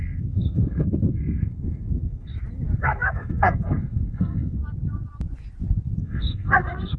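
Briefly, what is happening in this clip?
Young Belgian Malinois bitch giving a few short, high-pitched whines while heeling close beside her handler, over a steady low rumble.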